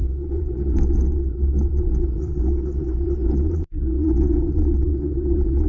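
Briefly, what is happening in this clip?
Wind rumble and road noise on a camera mounted on a moving bike, with a steady hum and scattered clicks and rattles from the bike over bumps in the road.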